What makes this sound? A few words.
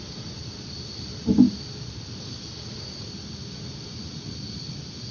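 ABS pump motor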